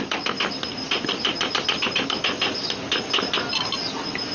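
Rapid light hammer taps on a cooler motor's sheet-metal end cover, about six a second, as rivets are tapped in; the taps stop about three and a half seconds in.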